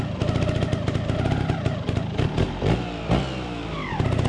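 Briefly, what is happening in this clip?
Trials motorcycle engines.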